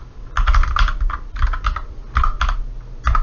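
Computer keyboard typing: short runs of key clicks as a short command is typed in, with pauses between the runs.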